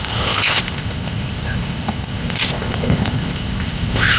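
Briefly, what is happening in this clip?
A faint, steady low hum.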